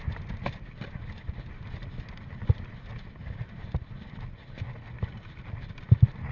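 Mountain bike rattling over rough trail: irregular clanks, clicks and low thumps from the frame and chain over a steady rush of tyre and wind noise.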